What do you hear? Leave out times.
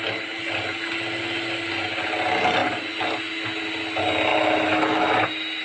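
Electric hand mixer running steadily, its beaters whipping a thick cream cheese and cream mixture with a constant motor whine and irregular clatter against the glass bowl.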